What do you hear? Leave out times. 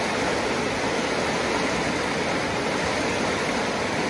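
A river running high and fast with runoff: a steady rush of water.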